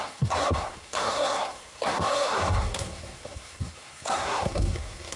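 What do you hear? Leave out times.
Wooden shed being dragged across the forest floor by a truck winch: uneven scraping and creaking, with a few dull knocks along the way.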